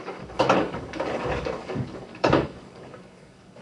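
Folded paper lottery tickets sliding and tumbling inside a hand-turned clear draw drum, with two louder rushes, one near the start and one just past halfway, and softer rustling between them.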